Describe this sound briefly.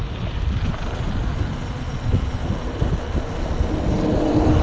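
Wind buffeting the microphone of a camera on a moving mountain bike, with the tyres rumbling on a gravel road.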